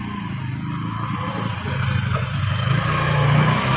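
A motorcycle engine running, growing louder toward the end.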